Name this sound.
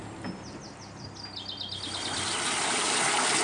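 rushing water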